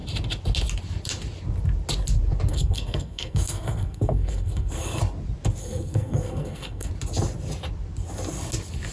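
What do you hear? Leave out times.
A sheet of origami paper being folded by hand: rustling and sliding as it is turned and creased, with a few sharp clicks.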